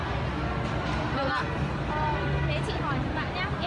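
Girls' voices talking briefly and indistinctly over a steady low background rumble outdoors.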